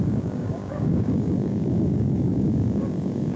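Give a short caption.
Wind buffeting the microphone at sea, a fluctuating low rush, mixed with the noise of the boat and waves.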